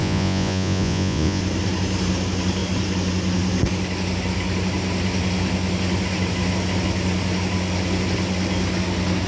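Steady low hum, unchanging throughout, with a single sharp click about four seconds in.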